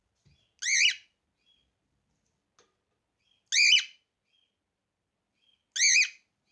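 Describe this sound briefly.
Cockatiel screaming.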